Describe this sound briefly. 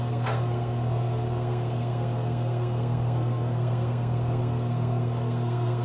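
Steady low electric hum with a row of overtones, like a running fan motor.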